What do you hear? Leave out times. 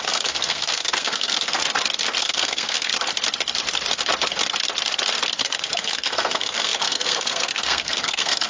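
Heavy rain pelting a vehicle's roof and glass, heard from inside the car as a steady, dense crackle of drops striking.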